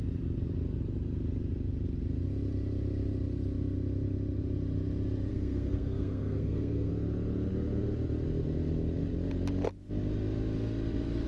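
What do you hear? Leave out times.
Sport motorcycle engine running while the bike rides at low speed, its note rising several times as it accelerates.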